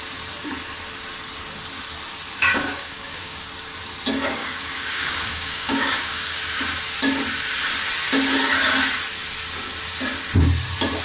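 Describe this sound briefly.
Soaked maash (urad) dal sizzling as it fries in oil and masala in a metal pot. A metal spatula scrapes and knocks against the pot at irregular moments as the dal is stirred.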